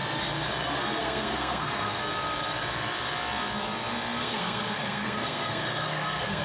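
Electric hair clippers running with a steady buzz, cutting hair on the side and back of the head.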